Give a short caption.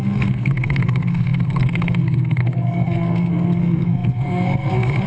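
1997 Mazda Miata's 1.8-litre four-cylinder engine pulling hard under acceleration.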